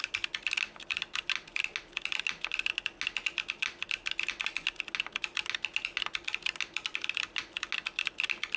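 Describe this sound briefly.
Geonworks Frog mechanical keyboard with lubed Gazzew Boba U4T tactile switches in an aluminium plate, no foam or dampening, and CRP keycaps.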